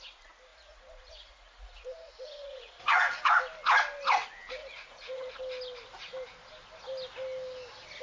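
A puppy gives four quick, sharp barks about three seconds in, over the steady low cooing of a dove and faint chirping of small birds.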